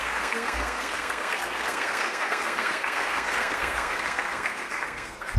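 Audience applauding, a dense steady clapping that fades out near the end, followed by a couple of short low thumps.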